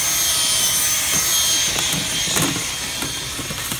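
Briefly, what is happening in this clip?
Power drill spinning a dryer-vent cleaning rod inside a duct clogged with lint and acorns, the rod rattling and scraping against the vent and debris.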